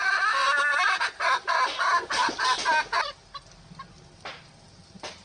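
A chicken calling: one drawn-out call, then a quick run of clucks that stops just under three and a half seconds in.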